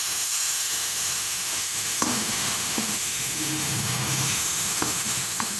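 Tomato paste sizzling in hot oil as it is stirred into frying masala in a non-stick kadai with a perforated steel skimmer spoon. A steady sizzle runs throughout, with a few clicks of the spoon against the pan.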